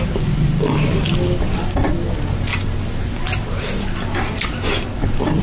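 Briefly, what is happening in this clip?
A person chewing and eating food, with irregular short mouth clicks.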